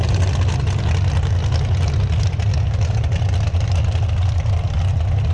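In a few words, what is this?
car engine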